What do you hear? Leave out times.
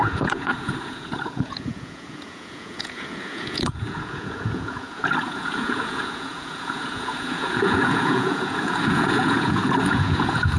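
Pool water churning and gurgling, heard underwater, as a kayak capsizes and the paddler hangs upside down beneath it during an Eskimo roll.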